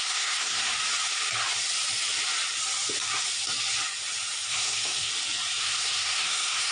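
Pork and chicken pieces sizzling as they are sautéed in a wok and stirred with a metal ladle, a steady hiss with a few sharp clicks of the ladle against the pan.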